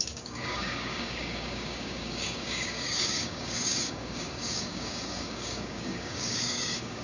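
Hose-fed steam iron pressing a suit jacket: the iron rubs and slides over the cloth while steam hisses out in several short bursts.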